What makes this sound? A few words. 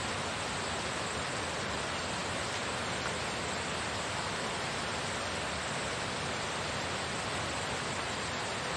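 water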